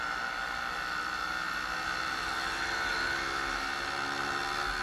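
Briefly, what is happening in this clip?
A small moped engine running under way, with a steady whine.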